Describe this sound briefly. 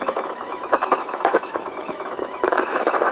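A small folding knife slicing through packing tape on a cardboard shipping box, with scraping and a string of sharp knocks and clicks as the cardboard is handled and the flaps are opened.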